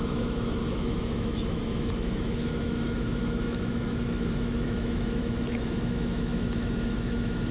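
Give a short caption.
Steady running drone of a vehicle in motion, heard from inside, with a constant low hum.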